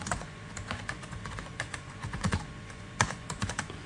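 Typing on a computer keyboard: irregular keystrokes, with a quick run of several strokes near the end, as a shell command is entered.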